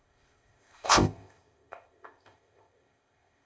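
A golf driver strikes a teed ball with one sharp, loud crack about a second in, hit in the middle of the clubface. A few faint ticks follow.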